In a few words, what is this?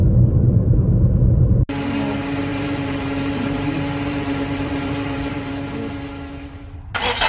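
car engine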